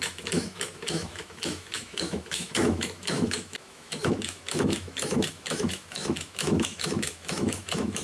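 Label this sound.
gear puller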